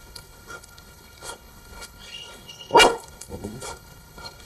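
A dog barks once, a single short, loud, sharp bark about three seconds in.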